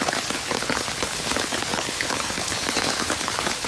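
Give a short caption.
Steady rain falling through trees, a dense patter of drops with many sharp close taps.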